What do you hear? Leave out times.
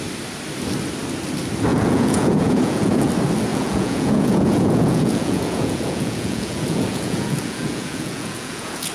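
Thunder in a heavy thunderstorm with steady rain.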